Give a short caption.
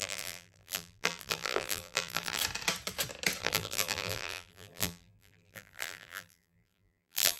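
LEGO blowback pistol mechanism cycling by hand: bursts of rapid plastic clacking from the brick slide and action, with ejected LEGO shell pieces flying out, separated by quiet gaps.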